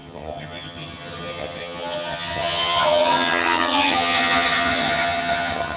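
A single Formula 1 car's turbocharged V6 approaching and passing close by. The engine note climbs in pitch and loudness, is loudest about four seconds in, then drops sharply in pitch as the car goes past and pulls away.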